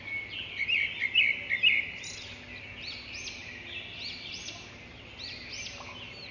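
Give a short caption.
Small birds chirping and twittering in clusters of quick, high notes.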